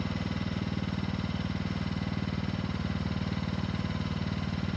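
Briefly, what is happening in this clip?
Lawn tractor engine running while pulling a tow-behind dethatcher.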